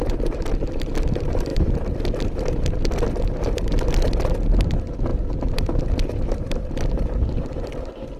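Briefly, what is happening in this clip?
Wind buffeting an action camera's microphone.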